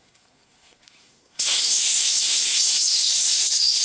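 Compressed-air blow gun hissing loudly and steadily, cutting in suddenly about one and a half seconds in, blowing out threads that have just been rinsed with acetone.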